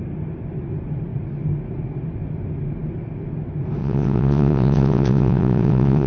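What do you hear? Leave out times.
Steady rumbling cabin noise inside an Airbus A350-900 in flight, from its Rolls-Royce Trent XWB engines and the airflow over the fuselage.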